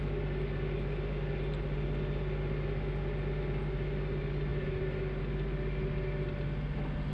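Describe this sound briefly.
John Deere 2032R compact tractor's three-cylinder diesel engine running steadily, with a higher tone that drops out and comes back a few times.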